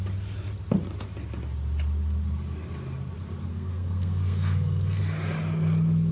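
Cars driving past on a nearby road, a low engine and tyre rumble that swells as a second car goes by near the end. A single sharp click about half a second in.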